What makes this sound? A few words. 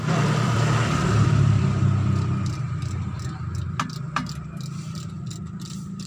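vehicle engine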